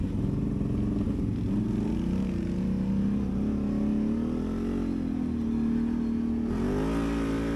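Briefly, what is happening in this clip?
ATV engine running under way, its pitch rising and falling with the throttle.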